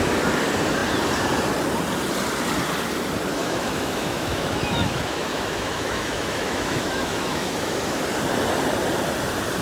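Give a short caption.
Ocean surf breaking and washing over the shallows in a continuous rush, with wind buffeting the microphone.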